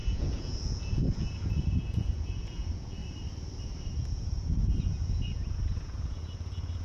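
Insects chirring steadily in a high, unbroken trill, with a fainter pulsing chirp beneath it. Under them is low, irregular rumbling that swells about a second in and again past the midpoint.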